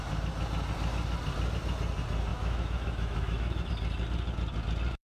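1975 Ford F-100's engine idling with a steady rumble after being coaxed into starting; the sound cuts off abruptly near the end.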